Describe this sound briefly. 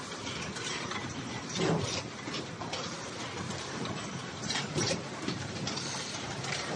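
Automatic round-corner hardcover case making machine running.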